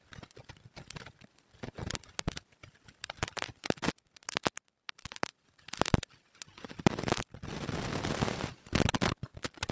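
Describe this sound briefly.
Fingers shredding cooked mackerel tuna in a bowl: a dense, irregular run of small crackles and clicks as flesh and skin are torn apart and flakes drop into the bowl.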